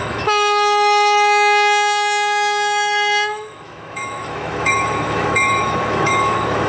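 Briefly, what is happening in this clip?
GE 45-ton diesel locomotive approaching, its engine growing steadily louder.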